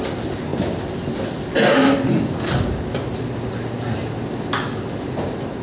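A single loud cough about one and a half seconds in, over the low steady background of a hall. A couple of faint sharp clicks follow.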